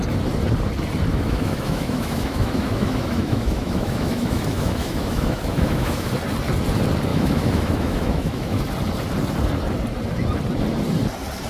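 Personal watercraft running at speed through choppy water, with wind buffeting the microphone and surf under it. The sound drops suddenly near the end.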